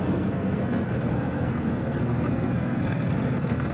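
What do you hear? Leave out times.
Formula Offroad car's engine idling.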